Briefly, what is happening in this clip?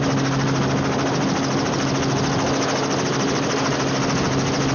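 Helicopter running steadily in flight, heard from aboard the aircraft: a constant low two-note hum from the engine and rotors over a rushing noise.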